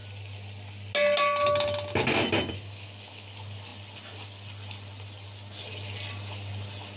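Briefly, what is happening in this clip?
Onions, spices and grated carrots sizzling in oil in a large metal pot over a steady low hum, while a spoon now and then knocks and scrapes against the pot.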